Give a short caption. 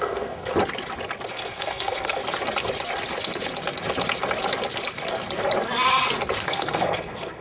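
Several lambs sucking milk from the teats of plastic multi-teat feeder buckets: continuous slurping and sucking.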